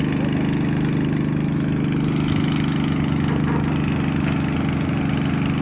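F15 crane's diesel engine running steadily at a constant low speed while the crane holds an 8-ton concrete chamber on its ropes.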